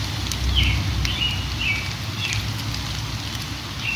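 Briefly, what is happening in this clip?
A songbird singing three phrases, each a quick run of about seven short repeated high notes, over a steady hiss and patter of light rain. A low rumble swells and fades underneath.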